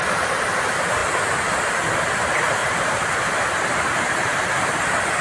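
Water spilling over a small concrete weir into a shallow channel: a steady rush of falling water.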